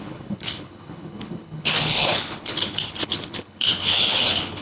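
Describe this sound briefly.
Hand-held vegetable peeler scraping the skin off a snake gourd in several long strokes, about three of them loud, with small clicks between them.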